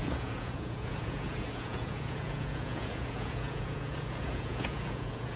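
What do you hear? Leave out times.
Steady low hum of laundry machinery, with soft rustling and a few light knocks as a heavy blanket is handled over a wire laundry cart.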